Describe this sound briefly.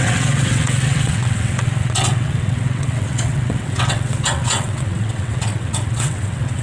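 A few sharp clicks and scrapes, about four in all, as a greater coucal pecks and claws at a snake on a concrete floor, over a steady low hum.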